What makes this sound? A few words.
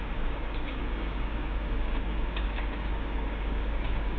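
computer clicks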